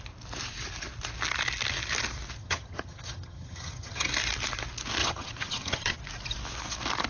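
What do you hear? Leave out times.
Dry leaves and paper being handled in a bucket, crinkling and crackling in irregular bursts.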